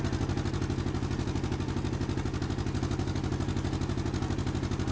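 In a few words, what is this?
boat engine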